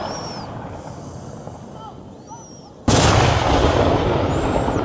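End of a fireworks display: the echo of the last shells dies away under short whistles from the spectators. About three seconds in, a sudden loud bang breaks in and carries on as a long rumbling noise with more whistling over it.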